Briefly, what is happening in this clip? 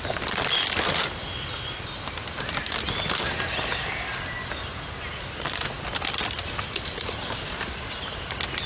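Mouflon herd moving and grazing in dry leaf litter and grass.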